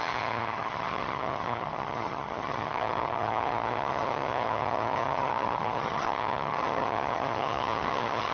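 Ice hockey skates scraping and carving on rink ice, making a steady hiss. A few sharp knocks cut through it, the sharpest about six seconds in.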